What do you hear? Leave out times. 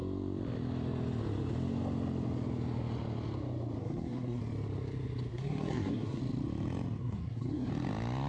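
Dirt bike engine running, its pitch rising and falling as the throttle is worked.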